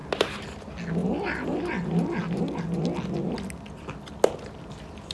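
A tabby cat vocalising with wavering, drawn-out growly yowls for a few seconds, starting about half a second in. There are a couple of sharp clicks, one near the start and one near the end.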